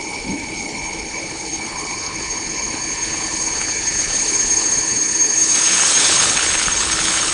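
A steady hum with a few held tones, swelling slowly in level; about five and a half seconds in, a hiss rises and fills the upper range as milk boils up and froths over the rim of a steel pot on a gas burner.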